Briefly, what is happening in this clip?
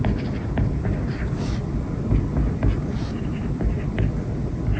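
Stylus tapping and scratching on a tablet's glass screen during handwriting: a scatter of light, irregular clicks over a low room hum.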